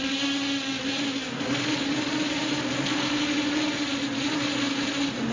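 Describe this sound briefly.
Typhoon-force wind howling in one steady, wavering tone over a loud rush of wind and rain.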